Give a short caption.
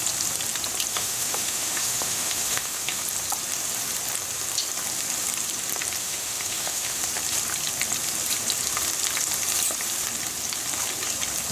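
Battered pieces of karaage deep-frying in a pan of hot oil: a steady sizzling hiss dotted with fine crackles and pops.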